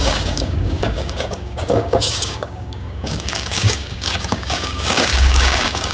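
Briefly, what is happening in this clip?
Gold foil chocolate wrappers crinkled and torn open by hand, in bursts.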